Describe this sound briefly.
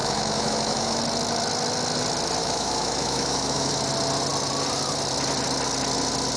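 1996 NovaBUS RTS city bus's Detroit Diesel Series 50 four-cylinder diesel, with Allison World VR-731 transmission, running steadily.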